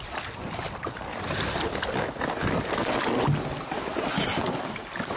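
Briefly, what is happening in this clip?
Shallow river water splashing and sloshing around an inflatable boat as a man wades beside it, with irregular knocks and scuffs.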